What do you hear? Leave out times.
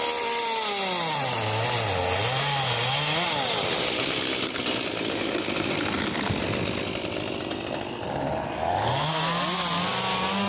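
Gasoline chainsaw cutting through a felled tree trunk at high revs. The engine's pitch dips and recovers several times as the chain bites into the wood.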